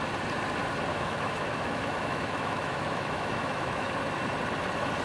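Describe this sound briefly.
Boat engine running steadily under way.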